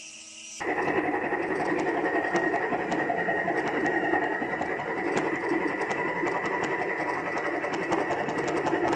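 Electric motors of a remote-controlled motorized camera dolly running, a steady high whine with a fine rattle of clicks, starting abruptly about half a second in after a quieter motor hum.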